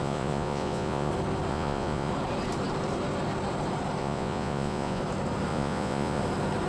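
Inside a moving bus: the engine's steady drone mixed with tyre and road noise, running evenly at cruising speed.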